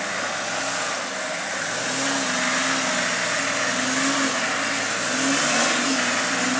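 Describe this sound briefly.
Four-wheel-drive vehicle's engine revving hard in repeated surges as it climbs a steep muddy track.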